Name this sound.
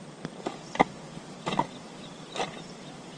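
hand tool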